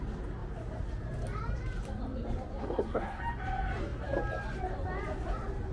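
A rooster crowing, starting about a second in, with voices in the background.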